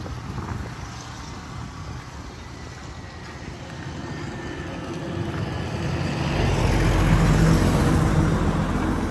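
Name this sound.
vehicle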